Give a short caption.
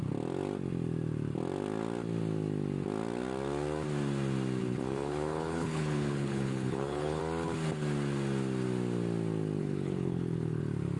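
Yamaha NMAX scooter's single-cylinder engine revved through its stock muffler, which has been gutted and fitted with a filter insert.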